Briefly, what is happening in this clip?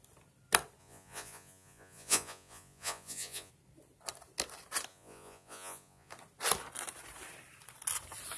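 Cardboard keyboard box being opened by hand, its inner tray slid out of the sleeve: rustling and scraping with irregular sharp taps and clicks.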